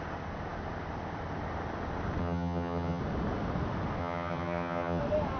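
Riding noise from a Yamaha MT-15's 155 cc single-cylinder engine under way at highway cruising speed, mixed with wind rushing over the microphone; it grows louder about two seconds in.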